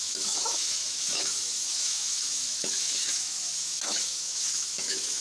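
Meat pieces sizzling in a karahi while a steel spoon stirs them, with a few short scrapes and knocks of the spoon against the pan. This is the bhuna stage, frying the meat dry with its masala.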